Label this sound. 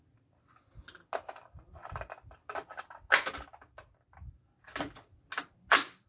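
rifle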